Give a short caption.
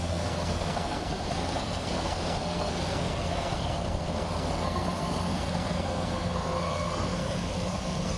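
Kubota DC-93G crawler combine harvester running steadily while it cuts and threshes rice: a loud, even drone with a deep hum underneath.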